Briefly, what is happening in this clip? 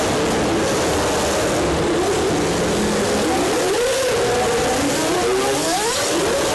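GP2 single-seaters' Mecachrome V8 engines, loud at close range as the cars pass one after another, each engine note climbing in pitch and dropping back as the car accelerates up through the gears.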